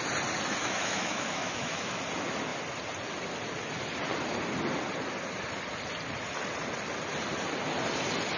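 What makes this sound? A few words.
ocean waves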